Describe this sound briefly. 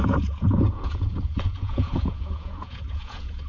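Boat engine running with a steady low rumble and wind and water noise.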